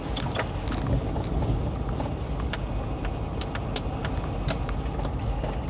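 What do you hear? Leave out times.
Car running slowly while being pulled in to park: a steady low engine and road rumble, with scattered light ticks at irregular intervals.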